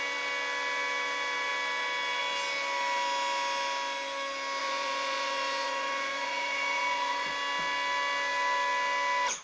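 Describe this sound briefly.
Electric hand planer mounted in a wooden jig. First come scattered clicks and knocks of wood being handled.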